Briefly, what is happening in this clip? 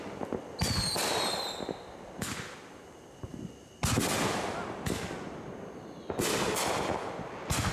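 Aerial fireworks bursting overhead.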